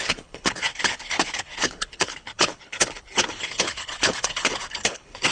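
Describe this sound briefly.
Metal digging blades chopping and scraping into dry, stony earth.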